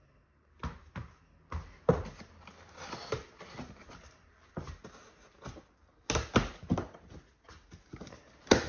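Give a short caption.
Corrugated cardboard shipping box being opened by hand: packing tape slit with a small cutter and the flaps pulled open, giving irregular scrapes, rustles and knocks of cardboard.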